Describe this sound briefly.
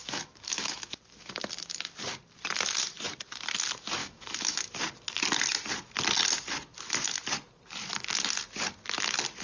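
Hands squeezing and kneading a white slime, giving dense, loud crackling and crinkling.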